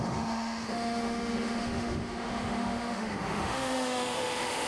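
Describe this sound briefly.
Peugeot 205 race car's four-cylinder engine running hard at high revs as it climbs past, its pitch stepping down and up several times. The sound cuts off and restarts abruptly a few times.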